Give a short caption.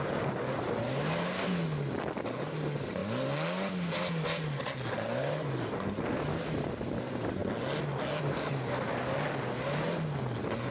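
Turbocharged tractor engine revving up and down over and over.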